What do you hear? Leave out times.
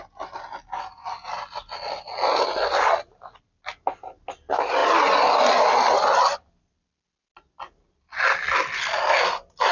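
Carbide-tipped scoring tool scraping a groove through a fresh, still-soft microcement texture coat along a straight edge. First comes a run of short scrapes.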